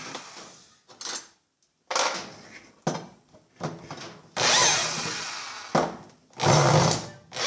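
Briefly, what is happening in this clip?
Electric screwdriver fitted with a 10 mm socket backing bolts out of a washing machine's mechanism base.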